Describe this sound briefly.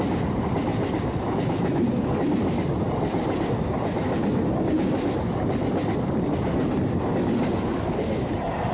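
Electric multiple-unit local train (MEDHA EMU of South Eastern Railway) sounding two long horn blasts.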